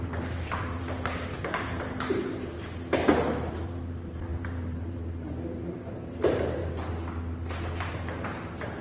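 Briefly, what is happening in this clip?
Table tennis ball knocking back and forth between bats and table in quick, irregular hits.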